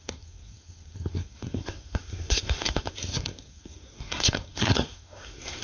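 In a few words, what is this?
handling noise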